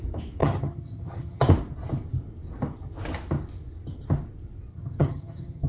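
Irregular knocks and taps from hands handling raw chicken legs and seasoning in a metal pot, about one or two a second.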